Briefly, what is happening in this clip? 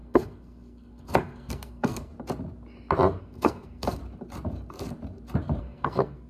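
Chef's knife chopping celery on a wooden cutting board.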